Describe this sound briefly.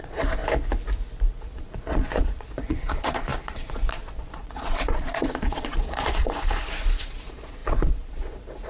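A cardboard trading-card hobby box handled by hand: scattered knocks and taps of cardboard as it is slid off a stack and its lid worked open.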